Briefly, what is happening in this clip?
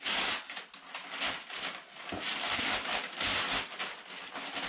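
Stiff brown kraft packing paper crinkling and rustling as a small cardboard box is opened and its paper stuffing pulled out, irregular and moderately loud throughout.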